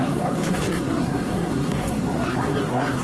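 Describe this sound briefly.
Dogs yapping and barking in many short, scattered yelps over a steady low background rumble.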